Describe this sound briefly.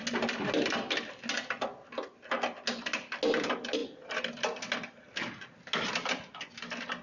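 Irregular clicks, knocks and rustling from gloved hands handling wires and miniature circuit breakers in a metal electrical distribution panel.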